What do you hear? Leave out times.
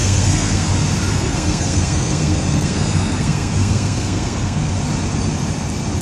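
Double-stack intermodal freight train's well cars rolling past: a steady rumble of steel wheels on the rails.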